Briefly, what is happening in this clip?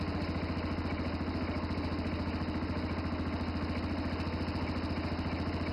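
Massey Ferguson 10–12 horsepower garden tractor's small engine running steadily as the tractor drives along a paved road.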